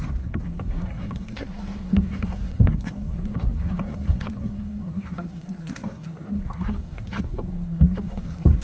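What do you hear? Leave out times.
Kayak paddle strokes from a double-bladed paddle: the blades dip and pull through the water in a regular rhythm, with splashes and drips from the raised blade.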